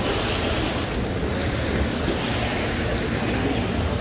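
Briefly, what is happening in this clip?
Steady wash of sea waves on the shore, with wind buffeting the microphone in a low rumble.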